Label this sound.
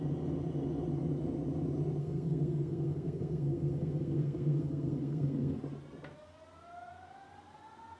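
hammer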